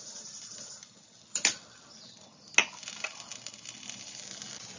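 Two light taps or clicks about a second apart, from a steel spoon and fingers spreading chopped capsicum over batter on a non-stick tava, against faint room hiss.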